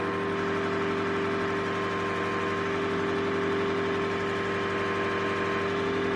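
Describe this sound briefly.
Suction pump of a facial treatment machine running with a steady, even hum while its handpiece is worked over the skin.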